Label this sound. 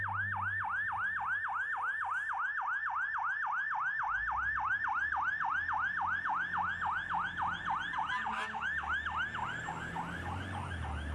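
siren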